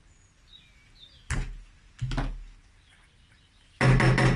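Knocks from handling a clogged glue bottle: two soft knocks, then three quick sharp raps, the loudest sound, about three and a half seconds in, as she works at the blocked bottle.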